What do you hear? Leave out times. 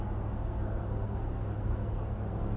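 Steady engine and road noise heard from inside a vehicle's cab driving at around 50 mph.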